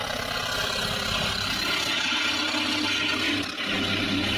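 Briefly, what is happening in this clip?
Half-inch spindle gouge cutting a spinning resin-and-grapevine bottle-stopper blank on a lathe, riding the bevel for a smooth cut and throwing long resin ribbons. A steady scraping hiss runs over the lathe's running hum, broken by a few short gaps where the tool comes off the work.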